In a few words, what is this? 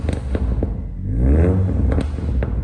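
car exhaust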